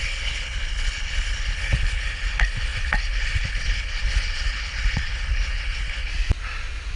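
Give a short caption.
Mountain stream rushing over rocks.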